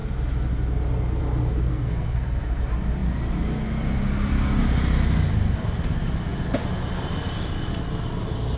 虎尾新吉里, Huwei Township - At the intersection
temple fair, Baishatun Matsu Pilgrimage Procession, Firecrackers and fireworks
Yunlin County, Huwei Township, 3 March 2017